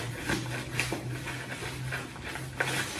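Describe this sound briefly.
Scissors cutting along the edge of a large white mailing envelope to open a parcel: irregular snips and sharp clicks of the blades, with crinkling and rustling of the envelope.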